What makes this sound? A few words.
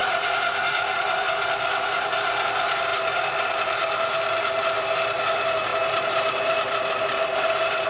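milling machine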